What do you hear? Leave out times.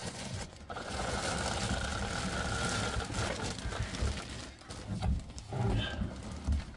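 Clear plastic wrapping crinkling and the cardboard box rustling as a boxed RC truck is unpacked.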